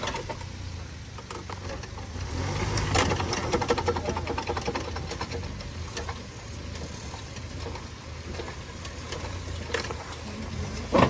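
Suzuki Jimny's engine running at low revs as it crawls up a steep dirt slope, with its tyres crunching and crackling over dirt and stones, loudest about three seconds in. A sharp knock near the end.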